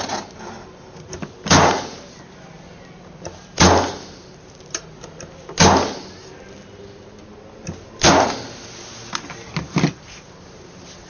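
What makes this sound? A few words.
staple gun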